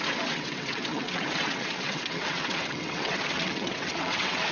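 Live crawfish being poured from a plastic basket into a pot of boiling water: a dense, steady rattling patter of shells tumbling and splashing in.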